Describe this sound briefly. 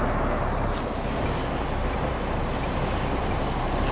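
Heavy goods vehicle's diesel engine running at low revs while the truck reverses slowly, heard inside the cab.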